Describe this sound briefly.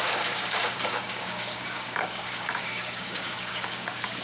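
Small handling noises as flexible fuel tubing is worked onto a fitting on an RC car's plastic fuel tank.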